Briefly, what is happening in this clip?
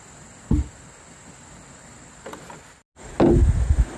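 Irregular sharp knocks or chopping strikes, a dozen or so at uneven intervals.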